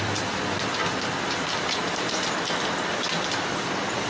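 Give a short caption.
Ragdoll kittens' claws clicking and scrabbling on a wooden cat climbing frame and scratching post.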